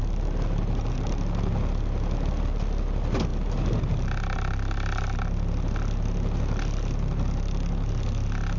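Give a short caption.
Box truck's engine running steadily with a low drone.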